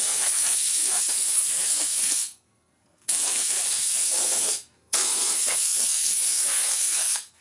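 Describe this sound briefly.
Hand sanding with fine 600-grit sandpaper over a varnished cherry wood surface: scratchy rubbing strokes in uneven bursts, a light scuff-sand between coats of varnish.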